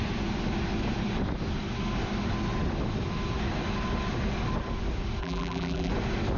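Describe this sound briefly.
John Deere 9670 combine harvester running steadily under harvest load, a constant mechanical hum.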